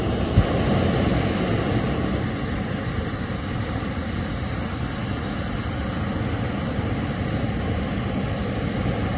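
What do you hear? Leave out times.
Hot-air balloon's double propane burner firing in one long continuous blast: a loud, steady rush of flame noise that starts abruptly.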